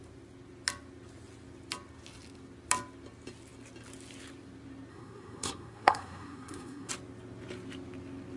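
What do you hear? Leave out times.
Red slime packed with foam beads being squeezed and pressed by hand in clear slime.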